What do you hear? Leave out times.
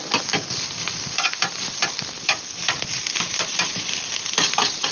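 A metal spatula scrapes and taps repeatedly on a steel griddle top as cold leftover rice is chopped up and stirred, with frequent sharp clicks over a steady sizzle. The rice is frying in oil with a splash of water, which steams to loosen it.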